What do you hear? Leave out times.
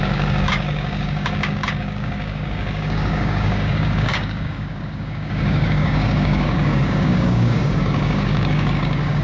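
Engine of a small passenger vehicle running while riding, heard from inside the cabin.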